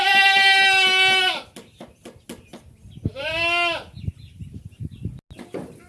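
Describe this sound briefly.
Goats bleating.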